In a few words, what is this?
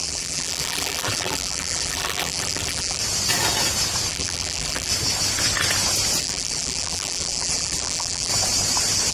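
striking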